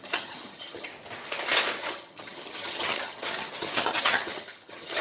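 A taped cardboard box being opened: cardboard and packing tape scraped and rustled in a string of irregular scratches.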